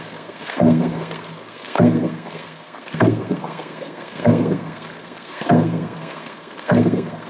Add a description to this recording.
As part of the Sounding Lines Art Project we were privileged to be invited to go out paddling with the Suir Dragon Paddlers - CRC is a dragon boat team of breast cancer survivors their friends and families of all ages and abilities, set up in February 2013. Amazing for us to experience the team work and the beautiful sounds and the rhythms created by the paddlers.